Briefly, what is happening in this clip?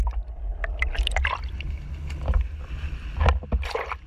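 Sport-fishing boat under way: a steady low rumble with the wake sloshing and splashing at the stern, broken by many sudden loud splashes.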